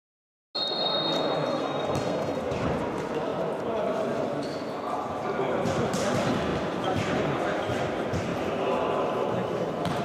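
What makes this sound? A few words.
futsal match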